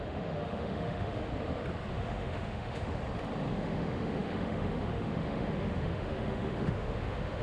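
Steady outdoor background noise: an even, low hiss and rumble with no distinct events.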